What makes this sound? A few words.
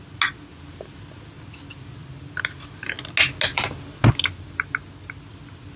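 paper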